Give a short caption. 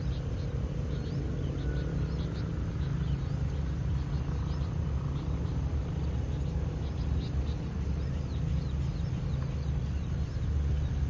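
Steady low rumble of outdoor background noise.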